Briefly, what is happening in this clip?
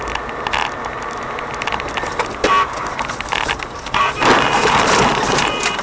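Car interior noise picked up by a dashboard camera while driving.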